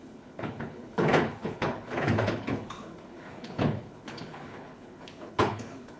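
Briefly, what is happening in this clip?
Clear plastic refrigerator crisper drawers and food containers being handled and slid back into a fridge: a series of plastic knocks, clatters and sliding scrapes at irregular intervals.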